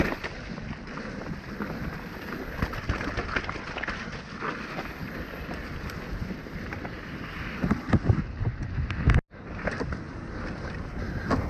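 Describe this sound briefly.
Mountain bike riding down a rough dirt trail.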